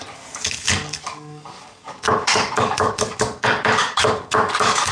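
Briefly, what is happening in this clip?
Knife chopping on a plastic cutting board: irregular runs of quick knocks with short pauses as tomatoes are diced.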